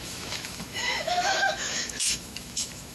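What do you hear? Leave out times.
A girl crying softly: short whimpering sobs with a falling pitch.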